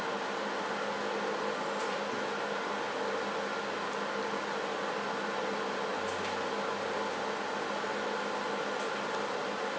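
Steady fan-like machine hum with faint tones running through it, and a few faint ticks.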